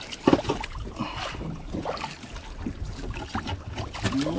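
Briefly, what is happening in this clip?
Knocks and bumps of handling against the hull of a small outrigger fishing boat, over wind buffeting the microphone.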